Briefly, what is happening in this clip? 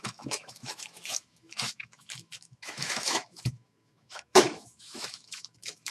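Trading card pack wrappers being torn open and crinkled: a run of irregular tearing and rustling noises.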